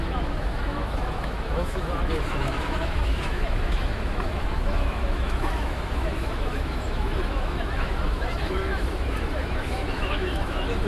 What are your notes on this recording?
konversationen wartender taxifahrer an kölns touristenmeile dom - zufalls aufnahmen an wechselnden tagen, soundmap nrw: social ambiences/ listen to the people - in & outdoor nearfield recordings